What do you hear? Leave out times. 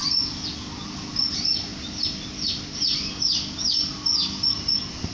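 Outdoor chorus of chirping insects: rapid, high chirps repeating densely throughout, some sliding down in pitch.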